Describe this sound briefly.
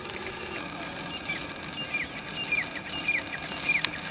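Lesser whistling duck ducklings peeping.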